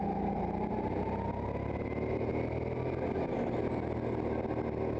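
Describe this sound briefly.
Go-kart engine heard onboard at racing speed, its pitch climbing on the straights and dropping into the corners, over and over through the lap.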